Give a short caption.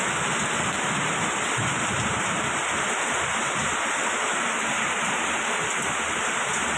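Heavy rain mixed with hail pouring down, a steady, dense hiss.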